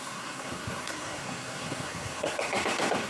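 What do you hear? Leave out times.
A power tool run in repeated bursts while a starter motor is being removed or fitted.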